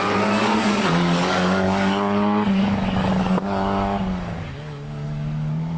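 Rally car engine revving hard under acceleration, its pitch climbing and stepping down at gear changes. A single sharp crack comes about three seconds in, then the engine settles to a steadier, lower note.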